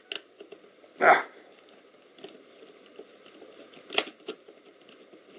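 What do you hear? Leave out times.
Small clicks and knocks of a plastic camera body and its parts being handled and worked on by hand.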